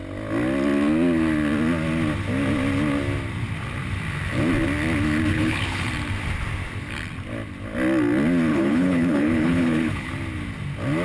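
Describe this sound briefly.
Dirt bike engine revving hard and easing off over and over as it is ridden round a motocross track.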